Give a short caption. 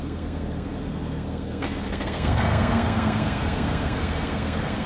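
A car engine idling steadily in street traffic.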